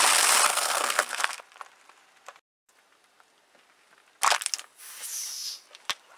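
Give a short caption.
Car tyre rolling over and crushing objects on asphalt, in four separate crunching and cracking bursts with abrupt breaks between takes.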